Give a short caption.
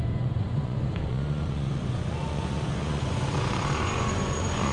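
Motorcycle engines idling over a steady low traffic rumble, with a few short high chirps.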